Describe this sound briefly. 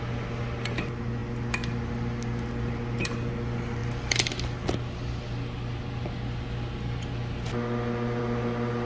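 Side cutters snipping the leads of a new condenser fan motor.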